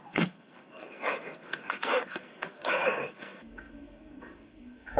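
A sharp click about half a second in and scattered clicks and knocks of rifle handling. Near the end comes one loud thump with a deep low end: a shot from a Silverback SRS bolt-action airsoft sniper rifle.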